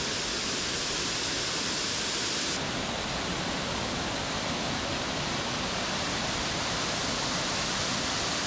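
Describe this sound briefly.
A waterfall's steady rush of water falling into a pool.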